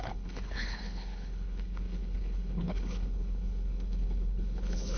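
Car engine idling steadily, heard from inside the cabin as a low, even hum, with a couple of faint knocks or rustles.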